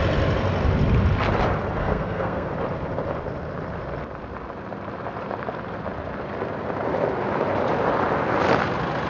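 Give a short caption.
An Isuzu MU-X diesel four-wheel drive drives off past on concrete and gravel, its engine and tyre crunch fading away.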